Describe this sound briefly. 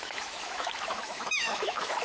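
Waterfowl calling on open water.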